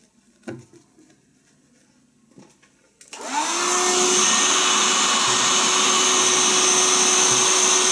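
A few faint knocks, then a QuickFlex handheld vacuum cleaner is switched on about three seconds in. Its motor spins up quickly and runs at a steady pitch with a loud hiss of air.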